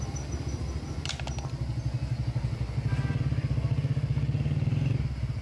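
Honda CD 70's small single-cylinder engine running with a fast, even putter, growing louder about halfway through and easing off near the end. A few metallic clicks sound about a second in.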